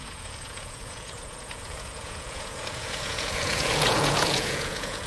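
Bicycle passing on a dirt and gravel road: tyre crunch grows louder, peaks about four seconds in as it goes by, then fades.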